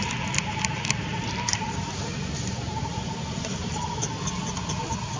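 Outdoor ambience: a steady low rumble with a thin steady tone above it, and a few light crackles and clicks in the first two seconds.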